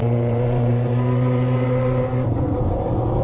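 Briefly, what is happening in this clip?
Yamaha XJ6's 600 cc inline-four engine running through a straight-through 3-inch stainless exhaust with no silencer, under way on the road.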